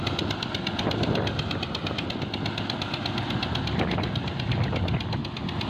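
Swaraj 855 tractor's three-cylinder diesel engine running under load as it tows a borewell drilling rig, with a rapid, even diesel clatter over a steady low rumble.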